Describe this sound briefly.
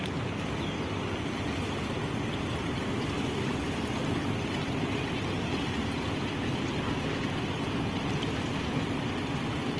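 A river in flood, its fast water rushing steadily, with a single brief click late on.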